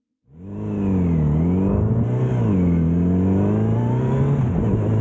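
An engine running, fading in about half a second in, its pitch dipping and rising twice as it is revved, with a steady hiss above it.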